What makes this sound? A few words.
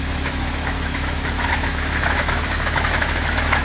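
truck engine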